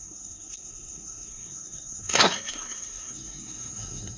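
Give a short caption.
Steady high-pitched insect chorus with no break.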